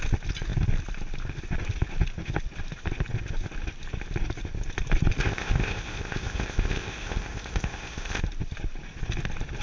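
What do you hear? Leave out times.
Mountain bike riding over a rocky dirt trail: a steady crunch of tyres on gravel with frequent knocks and rattles as the bike bounces over stones, over a low rumble.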